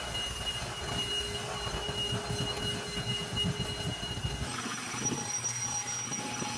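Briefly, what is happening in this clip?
Holife handheld cordless vacuum running, a steady high whine over a rushing hiss, as it sucks dry oatmeal flakes off a carpet.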